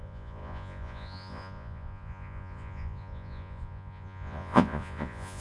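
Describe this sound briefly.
Outdoor ambience.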